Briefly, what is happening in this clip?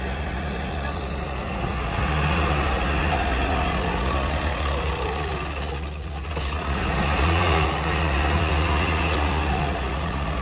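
Farm tractor's diesel engine labouring at high revs as it strains to pull a loaded trailer stuck in mud.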